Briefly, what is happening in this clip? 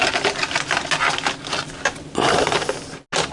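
Clear plastic clamshell packaging of an SSD being prised open and handled.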